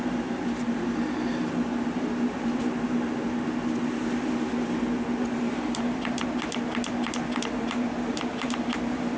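A quick, irregular run of about a dozen sharp plastic clicks in two groups, from the controls of a Milwaukee M18 Fuel 2857 1/4" hex impact driver being worked by hand, over a steady low hum. The motor stays silent because Tool Lock has just been switched on in the One-Key app.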